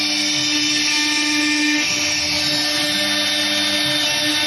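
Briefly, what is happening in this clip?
1325 CNC router carving a wooden door panel: the spindle runs at high speed with a steady whine while the bit cuts the wood.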